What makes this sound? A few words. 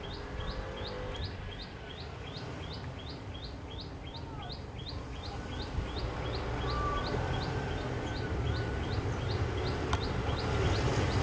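bird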